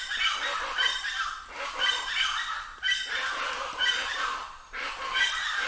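Plain chachalacas calling: harsh, grating calls repeated about twice a second, overlapping one another without a break.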